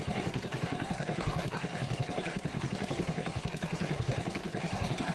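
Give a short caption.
Small engine-driven water pump running steadily with a fast, even pulse, pumping water out of a pond.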